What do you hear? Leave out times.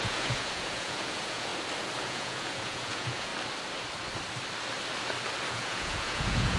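Steady rush of strong wind and sea.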